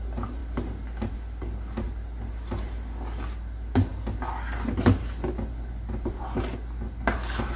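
Metal spoon and ladle stirring a thick stew in a stainless steel stockpot: faint, scattered clinks and scrapes of the utensil against the pot, the loudest about three and a half and four and a half seconds in.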